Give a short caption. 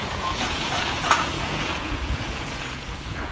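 Bicycle tyres hissing over the loose shale of a cycle speedway track as riders slide round the bend.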